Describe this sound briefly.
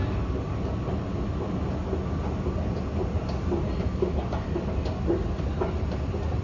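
Steady low rumble of a London Underground Jubilee line train and the running escalator in the station.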